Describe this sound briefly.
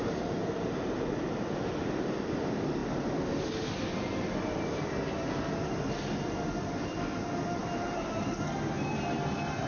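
New York City subway train noise in a station: a loud, steady rumble.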